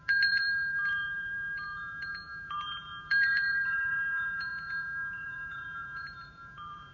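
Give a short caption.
Wind chimes ringing.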